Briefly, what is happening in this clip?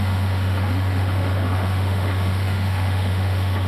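1995 Prentice CRX625 crawler grapple logger's diesel engine running steadily at idle, a constant low drone.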